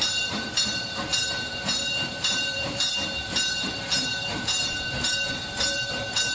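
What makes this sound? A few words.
locomotive bell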